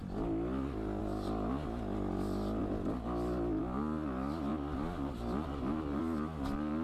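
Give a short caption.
Dirt bike engine revving hard on a steep, rocky hill climb. The pitch rises and falls unevenly as the throttle works against the load.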